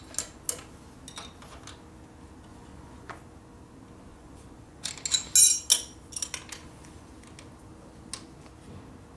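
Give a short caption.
Wrenches clinking on the pushrod adjusters and jam nuts of a 1949 Harley-Davidson Panhead engine while the valve clearance is set: scattered metallic clicks, with two busier clusters.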